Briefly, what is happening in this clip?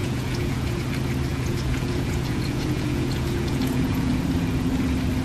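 Domestic cat eating raw meat off a plate, with faint scattered wet clicks of chewing and licking.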